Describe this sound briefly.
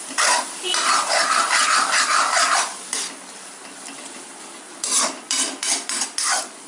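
A metal spatula stirs onion, capsicum and tomato masala in a metal kadai.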